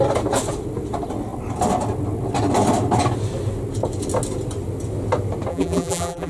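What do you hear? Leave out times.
Hard plastic model-kit sprues being handled and knocking on a workbench: scattered light clicks and clatters, a few at a time, over a steady low hum.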